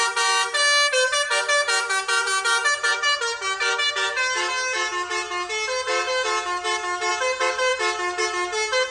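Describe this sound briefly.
Indonesian 'telolet' bus air horn, a multi-trumpet Basuri horn set, played as a tune from a pianika-style keyboard. Several horn tones sound together and change note in quick succession.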